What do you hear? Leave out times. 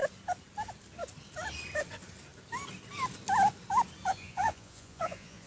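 Nearly three-week-old puppies whimpering: a run of about fifteen short, high squeaks, several of them bending downward in pitch.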